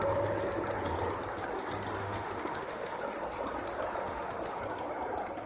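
Gauge 1 model train of hopper cars rolling past, its wheels clicking rapidly over the track. A low hum fades out about a second in.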